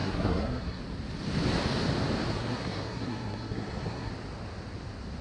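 Ocean surf washing on the beach, with wind on the microphone. A wave swells up about one and a half seconds in, then the wash slowly fades.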